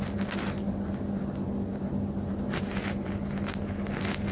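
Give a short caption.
A hand rubbing thick spice marinade over whole fish in a steel bowl.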